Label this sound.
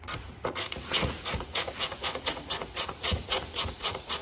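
ratchet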